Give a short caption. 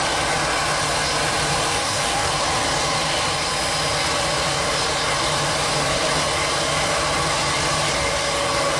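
Boeing 777 twin GE90 turbofans at takeoff thrust during the takeoff roll: a steady, loud jet engine rush with a high whine over it.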